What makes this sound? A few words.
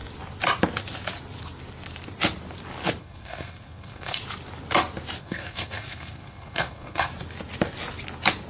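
slime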